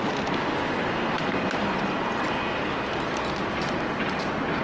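Steady city street noise with traffic going by, and three short clicks in quick succession about one and a half seconds in.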